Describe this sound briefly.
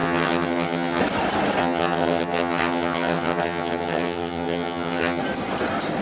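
Freight train of covered hopper cars rolling slowly past: a steady rumble of steel wheels on rail, with a rapid, continuous run of clicks and clanks as the wheels pass over the rail joints.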